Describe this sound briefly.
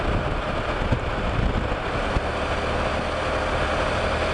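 Motorcycle riding at road speed, picked up by a helmet-mounted camera mic: a steady engine drone under wind rush.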